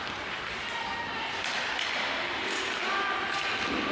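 Ice hockey play in a rink: two sharp stick-and-puck clacks about one and a half to two seconds in, over the steady noise of play and players' voices calling out on the ice.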